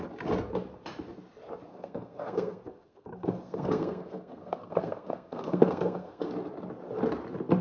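Plastic parts of a Bison King Megazord toy being handled and fitted together: an irregular run of clicks, knocks and scraping.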